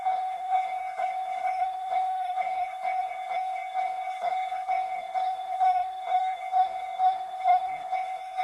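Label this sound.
level crossing bell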